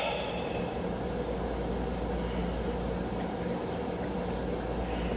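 Steady low hum and hiss of room background noise.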